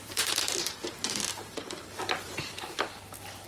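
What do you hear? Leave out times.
Smarties candies being picked up and set down on a wooden floor: a few light scattered clicks.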